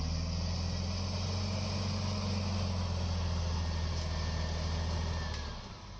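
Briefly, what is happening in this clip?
A bulldozer's diesel engine running loud under load.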